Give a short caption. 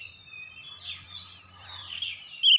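Oriental magpie-robin (kacer) singing in repeated bursts of rapid, varied whistled notes.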